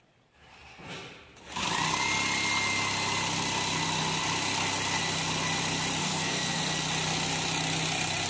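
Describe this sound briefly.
Electric hand drill driving a homemade reciprocating-saw attachment, its blade sawing back and forth through a wooden strip.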